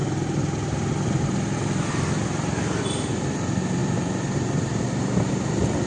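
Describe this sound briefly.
A vehicle's engine running steadily as it travels along a road, with wind and road noise.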